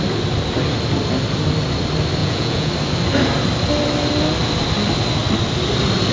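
Small quadcopter drone flying close by, its rotors buzzing steadily with a constant high-pitched whine.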